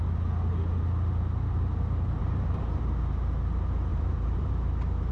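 Twin Pratt & Whitney radial piston engines of a Douglas DC-3 running steadily in flight, a deep, even drone heard from the cockpit with the sliding windows slightly open.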